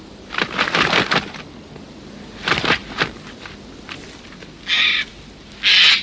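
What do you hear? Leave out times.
A bird of prey giving short, harsh cries and flapping its wings.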